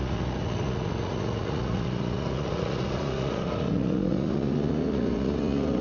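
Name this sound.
motorcycle engine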